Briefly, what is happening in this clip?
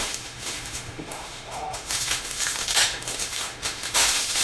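Foil hockey card pack wrappers crinkling and tearing as the packs are opened and handled, in irregular bursts of rustling. A faint steady hum runs underneath.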